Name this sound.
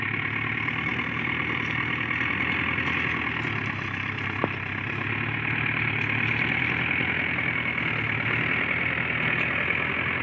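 tractor engine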